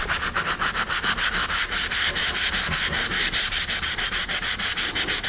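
Fine-grit sandpaper on a sanding pad rubbed quickly back and forth, about seven strokes a second, over a fin fillet of carpenter's wood filler and cured epoxy on a fiberglass rocket. This is the feathering of the fillet's edges to blend them smooth into the body tube.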